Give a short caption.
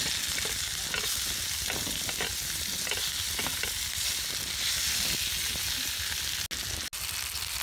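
Dove-meat kebab patties frying in butter and ghee in a flat pan, sizzling steadily.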